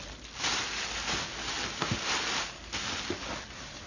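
Plastic bags and packing paper rustling and crinkling as they are handled and lifted out of a cardboard box, in uneven swells with a few faint knocks.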